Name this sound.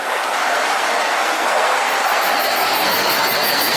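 running water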